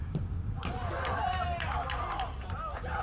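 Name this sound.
football kick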